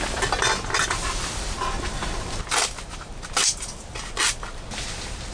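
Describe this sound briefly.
Utensils scraping and clinking against a pan in irregular strokes as food that has burnt onto its bottom is lifted off.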